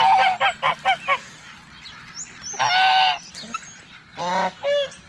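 Domestic geese honking: a quick run of short honks, then one longer honk, then two more near the end.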